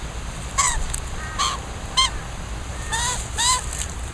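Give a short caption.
Australian magpie giving many short, scratchy calls, one after another at irregular intervals.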